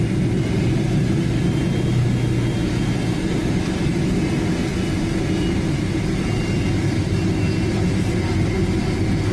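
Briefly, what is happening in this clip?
Boeing 767 jet engines running, heard from inside the cabin as a steady, loud roar with a faint whine.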